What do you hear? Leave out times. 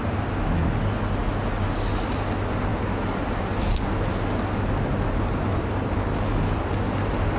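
Steady rumbling background noise with a low hum running under it, and no speech.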